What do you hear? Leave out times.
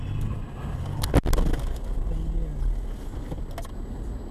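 Car engine and road noise as picked up by a dashcam.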